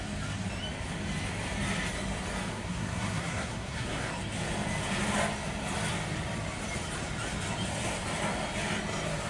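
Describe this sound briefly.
Loaded coal hopper cars of a CSX freight train rolling past, their wheels rumbling and clacking on the rails, with a steady low hum underneath.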